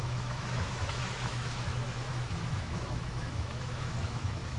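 A motorboat engine running steadily with a low, even drone.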